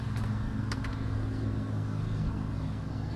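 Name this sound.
engine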